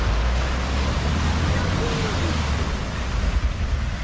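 Peugeot Boxer panel van ploughing through deep floodwater at a ford, its bow wave rushing and splashing loudly, with a low rumble underneath. The splashing eases a little near the end as the van drives out of the water.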